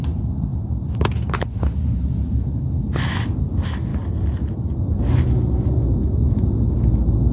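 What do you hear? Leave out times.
Steady low rumble of traffic, heard from inside a moving car driving alongside heavy tanker trucks, with a few brief clicks scattered through it.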